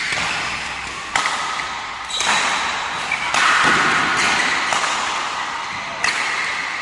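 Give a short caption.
Badminton rackets striking a shuttlecock in a rally.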